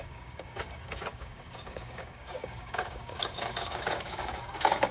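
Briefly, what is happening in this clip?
Irregular metallic clinks, clicks and knocks of a hand tool and car battery hardware being handled, as the battery is slid forward and its negative terminal worked loose.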